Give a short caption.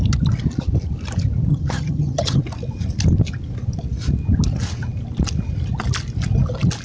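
Sea water sloshing and splashing against shoreline rocks over a low rumble, with scattered sharp clicks throughout.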